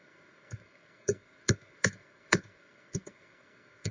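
Keystrokes on a computer keyboard as numbers are typed in: about eight separate clicks at an uneven, unhurried pace.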